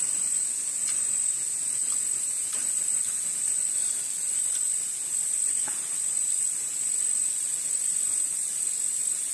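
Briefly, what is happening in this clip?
Steady high-pitched insect drone.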